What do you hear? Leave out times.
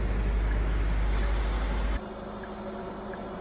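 Low road and engine rumble inside a moving car's cabin, steady.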